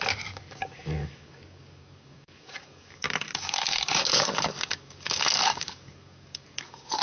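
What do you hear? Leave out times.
Crinkly plastic and foil packaging of a DIY candy kit being torn and handled in several crackling bursts as the container is opened and its foil sachets are pulled out.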